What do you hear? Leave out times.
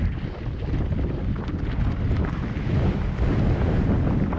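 Wind buffeting the microphone of a mountain biker's camera while riding a dirt singletrack, with small clicks and rattles from the bike on rough ground.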